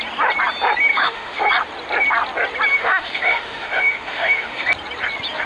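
A chorus of animal calls, short croaks repeating irregularly several times a second, with short high chirps among them.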